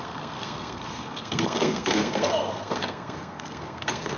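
A BMX bike and rider crashing on a concrete ledge: a quick run of metal clatter and hard knocks about one and a half seconds in, and one more knock a couple of seconds later, over a steady outdoor hiss.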